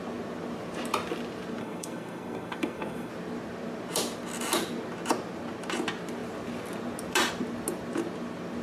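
Pliers and a metal hose clamp clicking and clacking as the clamp is worked onto a fuel hose over a brass hose-barb fitting: a scatter of sharp clicks, the loudest about two-thirds in.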